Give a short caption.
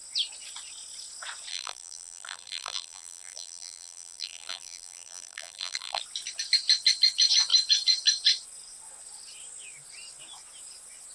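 Wild birds calling.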